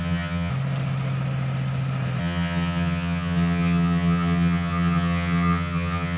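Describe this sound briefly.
Komatsu hydraulic excavator's diesel engine running steadily under working load while the machine digs in mud, with a few faint clanks.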